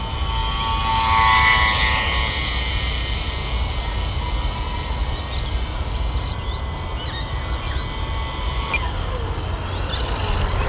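Small electric motor and propeller of a lightweight RC slow-flier, from a UMX Timber, whining steadily in flight, loudest about one and a half seconds in as the plane passes close. The whine stops about eight and a half seconds in, with wind rumbling on the microphone throughout and a short handling noise near the end.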